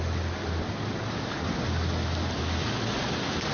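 Steady surf washing onto the beach, with wind buffeting the microphone in uneven gusts. A short tick near the end.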